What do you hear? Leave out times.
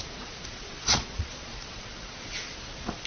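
Thick butter-textured slime pressed and pulled by hand, giving sharp sticky crackles and pops. After a cut, a foil packet crinkles in the hands. Later, foam-bead slime (floam) is poked in its plastic tub with quick small clicks and crunches.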